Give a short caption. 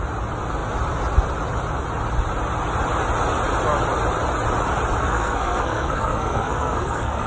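Steady rumble and hiss of road traffic on the bridge overhead.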